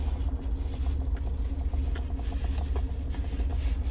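Steady low hum of a car idling, heard from inside the cabin, with a few faint clicks over it.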